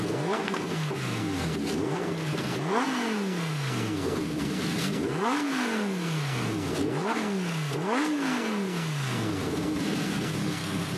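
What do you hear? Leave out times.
2018 Lamborghini Huracán Performante's naturally aspirated 5.2-litre V10 blipped up from idle several times in quick succession, each rev rising sharply and falling straight back.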